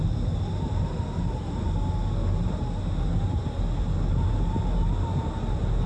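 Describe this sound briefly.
Gondola cabin riding along its cable: a steady low rumble with a faint wavering whine above it.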